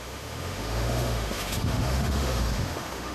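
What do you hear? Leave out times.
Ford Endeavour SUV's engine rising and falling in several swells as it crawls over rough off-road ground.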